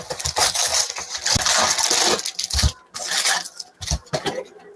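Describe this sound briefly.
Trading-card packs in crinkly foil wrappers rustling as they are lifted out of a cardboard box and handled.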